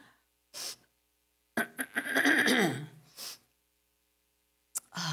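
Mostly quiet pauses with a few breaths, broken about two seconds in by a short burst of a woman's voice, and a brief voiced sound again near the end.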